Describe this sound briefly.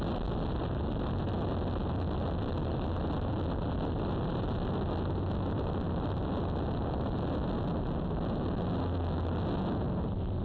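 Blade 350QX quadcopter's four brushless motors and propellers, heard up close from the onboard camera: a loud, steady drone with a low hum.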